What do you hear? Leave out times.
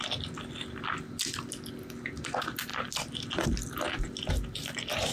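Close-miked eating: crunching and chewing of crisp fried noodles and butter chicken, with many sharp, irregular crackles all through.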